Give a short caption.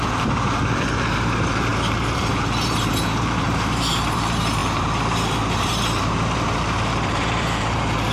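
A steady, unbroken low drone of a running engine, with an even rushing noise over it.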